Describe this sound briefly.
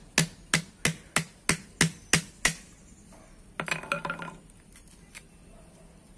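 Hammer striking a punch to drive out the rivets holding the old lining on a drum brake shoe: four sharp metallic knocks.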